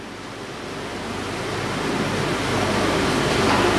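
Steady hiss of background noise with no distinct event, growing steadily louder.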